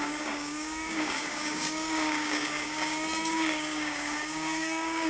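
Handheld brush cutter running at steady high speed while cutting grass, with scattered clicks from the cutting head striking stems and debris. Near the end the throttle is released and the motor's pitch falls as it winds down.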